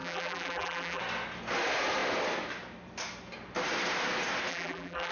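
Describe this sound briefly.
Tridyne F-206 packaging machine running: a dense mechanical clatter over a steady low hum.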